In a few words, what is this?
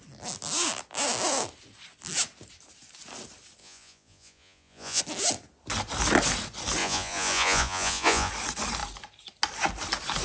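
lint roller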